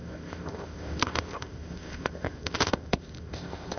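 Steady low rumble of wind and movement on a slow horseback ride over sand, with scattered sharp clicks and crackles from the rider's handling of gear.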